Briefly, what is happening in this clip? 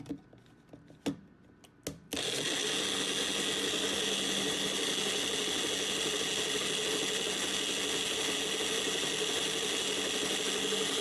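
Magic Bullet personal blender: a few light plastic clicks and taps as the cup is pressed onto the base.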